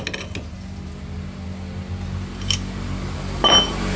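Metal hand tools working the clutch center nut on a Yamaha Vega ZR: a quick run of small ratchet-like clicks at the start, a lighter click partway through, then a sharp, ringing metallic clink near the end, as the nut is tightened against a held spanner. A low steady hum grows louder underneath.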